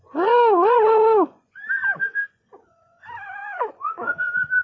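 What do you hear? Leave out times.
Pinscher puppy crying.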